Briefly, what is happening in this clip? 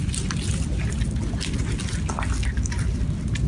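Puppies lapping and splashing water in a plastic basin, with paws scuffling on gravel.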